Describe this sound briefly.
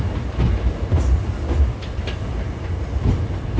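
Hankyu Kyoto Line electric train running through the station throat, wheels clacking irregularly over rail joints over a low rumble that gradually fades.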